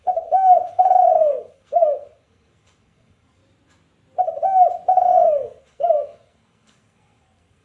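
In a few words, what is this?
dove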